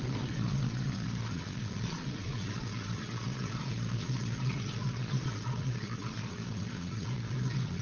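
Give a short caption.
Steady running, bubbling water over a low, even hum, like a circulating pump.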